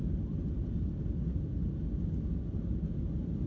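Steady low rumble inside the cabin of a Ryanair Boeing 737-800, the jet engines and the rolling of the airliner along the ground heard through the fuselage.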